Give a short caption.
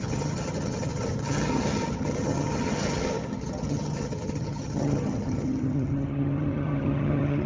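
Drag race car engines accelerating hard down the strip, their pitch repeatedly climbing and dropping. The sound changes abruptly several times, as one run gives way to another.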